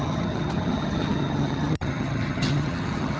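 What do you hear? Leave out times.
City transit bus heard from inside the cabin while driving: engine and transmission whine rising in pitch as it pulls away and falling as it slows, several times over, with road rumble and a few short hisses.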